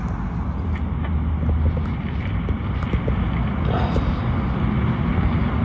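Steady low outdoor rumble with a few faint, scattered clicks.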